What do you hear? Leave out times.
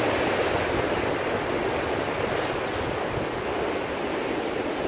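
Ocean surf.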